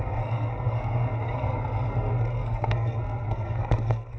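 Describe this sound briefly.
Loud, steady wind rumble on the microphone of a handlebar-mounted GoPro Hero 4 as a bicycle rides along, with the hiss of its tyres on wet pavement underneath.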